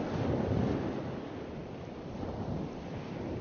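Wind blowing on the microphone: a rushing noise that swells about a second in, eases off, then builds again near the end.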